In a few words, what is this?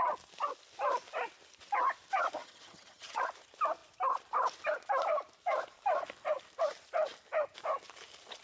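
beagle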